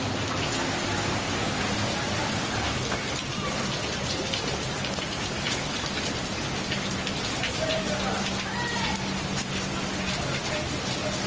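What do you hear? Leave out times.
Heavy rain pouring steadily onto a flooded street, a dense patter of drops hitting the standing water.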